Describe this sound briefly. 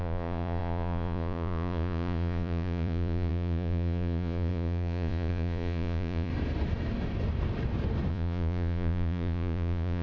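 Long freight train rolling past: a steady heavy rumble with wheel clatter from the passing tank cars, flatcars and boxcars.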